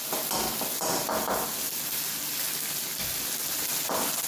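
Okra and carrots with onion, scotch bonnet pepper and scallion sizzling as they are dry-fried in a nonstick wok. A wooden spoon stirring them knocks and scrapes against the pan a few times in the first second and a half and once near the end.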